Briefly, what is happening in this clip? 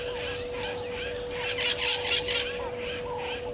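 Bush ambience of birds and insects.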